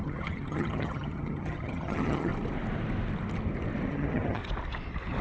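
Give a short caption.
Surfboard being paddled hard through choppy water: repeated hand strokes splashing and water rushing along the board, with wind buffeting the microphone.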